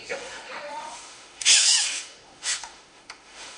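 A short, loud rasping scrape about halfway through, with a shorter one soon after: a hose sliding against the inside of a red water-fed pole as it is worked through the pole.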